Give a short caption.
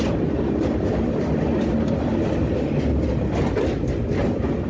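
Passenger train running at speed across a river bridge: the steady rumble of wheels on the rails, with occasional sharp clicks.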